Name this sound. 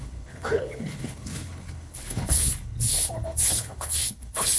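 broom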